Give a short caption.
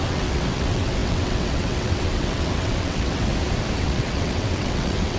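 Rushing water making a steady, even noise with no distinct splashes.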